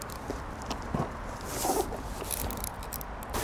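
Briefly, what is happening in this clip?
A cardboard box being cut open and handled: a string of short scratches, rustles and clicks as the packing is slit and the box is shifted.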